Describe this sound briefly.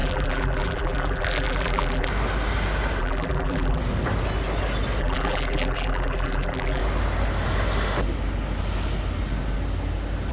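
Heavy construction machinery running steadily, excavators and articulated dump trucks working sand.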